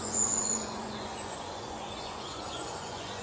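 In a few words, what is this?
bird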